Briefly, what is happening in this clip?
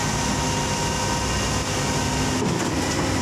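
Heavy construction machinery running steadily at a concrete pour: a loud, continuous engine hum with a steady pitch.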